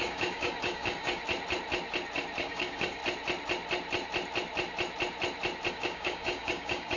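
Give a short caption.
Inertial propulsion engine, a modified Dean drive, running with its shifters engaged.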